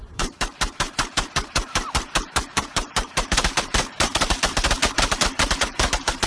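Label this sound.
rifle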